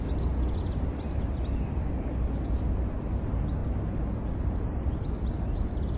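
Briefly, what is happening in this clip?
City park ambience.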